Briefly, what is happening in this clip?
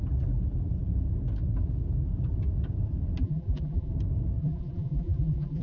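Steady low rumble of a car driving on a gravel road, heard from inside the cabin.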